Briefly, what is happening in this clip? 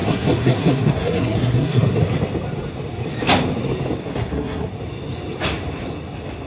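A long freight train of container flat wagons rolling past at close range. Its wheels clatter over the rail joints in a steady clickety-clack, with a few sharp clanks.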